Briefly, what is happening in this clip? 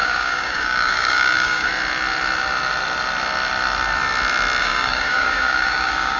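Small two-stroke moped engines running steadily at riding speed, a high steady drone.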